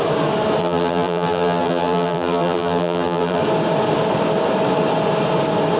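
Steady mechanical hum with one constant pitched tone running through it, unchanging in level.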